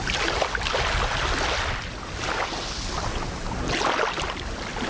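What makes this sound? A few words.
ocean waves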